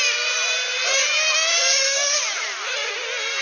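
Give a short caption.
Several radio-controlled nitro cars racing, their small glow engines buzzing at high pitch and revving up and down one after another as they lap the track.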